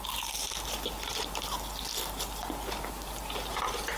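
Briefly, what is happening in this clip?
Close-miked mouth sounds of someone chewing a mouthful of sushi roll.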